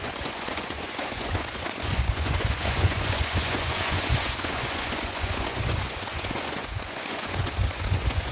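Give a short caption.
Heavy rain pouring down in a steady, dense hiss, with an uneven low rumble underneath.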